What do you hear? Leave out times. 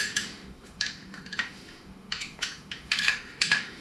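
Irregular clicks and light metallic taps of a screwdriver and small screws and parts against a Ford flathead V8 carburetor body as it is assembled by hand.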